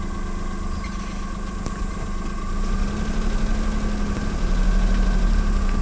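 Vehicle engine running at low speed with a steady low hum, heard from the moving vehicle; it grows a little louder about halfway through.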